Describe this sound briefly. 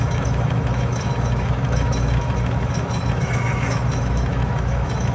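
Atlas metal lathe running steadily, spinning a four-jaw chuck holding hex stock, while a boring bar cuts inside the bore. It makes an even motor-and-drive hum.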